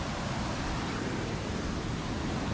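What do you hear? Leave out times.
Ocean surf breaking and washing up the beach right at the water's edge: a steady, loud rush of foaming water.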